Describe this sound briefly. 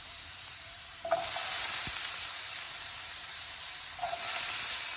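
Diced potatoes sizzling in hot oil with cumin seeds: a steady frying hiss.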